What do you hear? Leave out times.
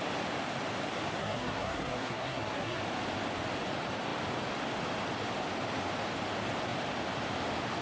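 River rapids rushing steadily, the water breaking white across the river's width: a loud, even rushing.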